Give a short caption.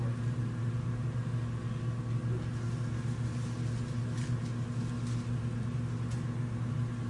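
Steady low electrical hum of kitchen machinery, with a few faint metallic clinks from metal skewers being threaded with marinated chicken.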